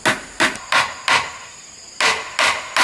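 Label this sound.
hammer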